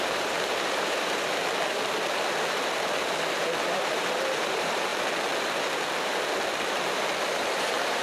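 Heavy rain falling on the tarp shelter overhead: a loud, steady hiss.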